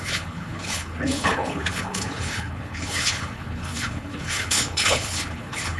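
A hand rubbing and kneading grated coconut mixed with chili and onion against the inside of a terracotta clay bowl, making repeated dry scraping strokes about once a second.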